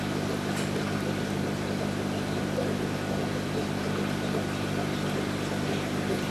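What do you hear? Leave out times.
Steady low hum of a running reef aquarium's pumps and equipment.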